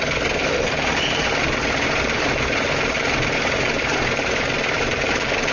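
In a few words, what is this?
diesel engine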